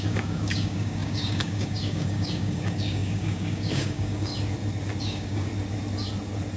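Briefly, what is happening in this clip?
Close-up eating: a person chewing bamboo-shoot salad, with several sharp mouth clicks. Small birds chirp over and over behind it, over a steady low hum.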